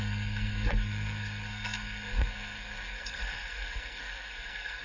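Creek water rushing through a narrow rock gorge, with a low steady hum fading out over the first three seconds. Two sharp knocks come about one second and two and a half seconds in.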